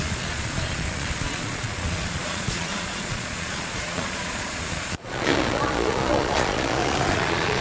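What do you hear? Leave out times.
Outdoor public-square ambience of distant voices and a murmur of people.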